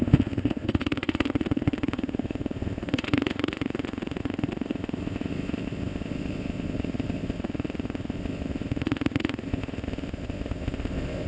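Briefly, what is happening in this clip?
Motorcycle engine running steadily under way on a gravel road, with a few short clattering knocks over the top.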